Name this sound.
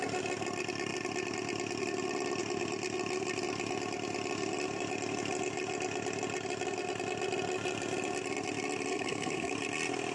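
car engine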